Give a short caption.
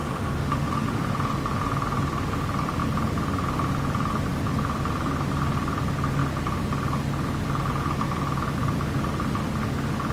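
Steady hum of lab equipment running, with a thin, constant high whine over a low drone and no other events.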